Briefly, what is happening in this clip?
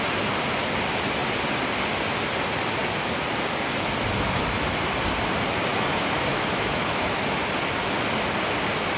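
Heavy rain falling in a loud, steady downpour on trees and foliage, with water streaming off a roof's edge.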